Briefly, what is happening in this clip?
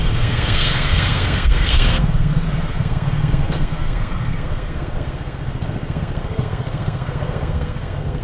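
Single-cylinder motorcycle engine running at low speed in traffic, with road noise.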